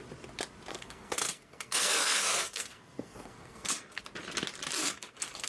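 Protective plastic sleeve being pulled off a new laptop: crinkling and rustling plastic with light handling taps. The loudest rustle comes about two seconds in.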